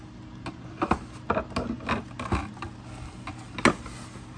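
Scattered light clicks and knocks of a plastic RC sailboat and its plastic display stand being handled as the keel is fitted onto the stand, with a couple of louder clicks near the end.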